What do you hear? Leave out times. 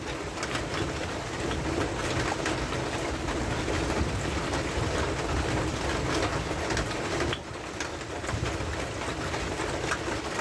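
Steady rain falling close by: a dense, even patter of drops on the hut's roof and the wet ground.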